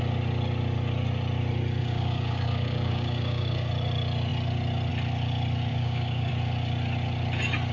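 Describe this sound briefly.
Heavy construction machine's engine running steadily.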